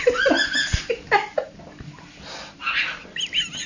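A person laughing in several short, high-pitched spells of giggling with brief pauses between them.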